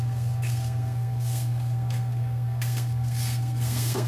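A steady low electrical-type hum, with faint soft rustles every half second or so as someone moves about. A brief short sound comes about four seconds in.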